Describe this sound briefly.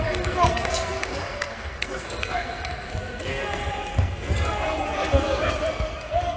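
Basketballs bouncing on a hardwood court, with players' shouts and calls in a large arena.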